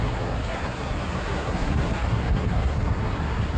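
Ocean surf washing against a rocky lava shoreline, with wind buffeting the microphone in a steady low rumble.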